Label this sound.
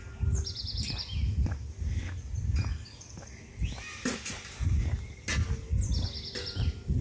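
footsteps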